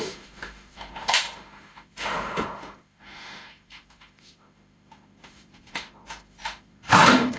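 A mostly quiet small room with a few faint short clicks. About seven seconds in comes a sudden loud sound, followed by voices.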